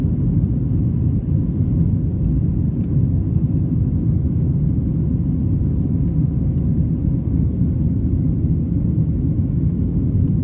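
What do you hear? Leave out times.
Steady low cabin rumble of a Southwest Boeing 737 climbing out after takeoff, its engines and the airflow heard from a window seat inside the cabin, with a faint steady whine above the rumble.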